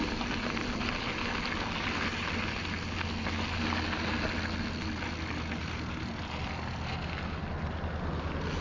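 Diamondback Recoil full-suspension mountain bike rolling along a dirt trail: steady tyre and trail noise under a low wind rumble on the camera microphone.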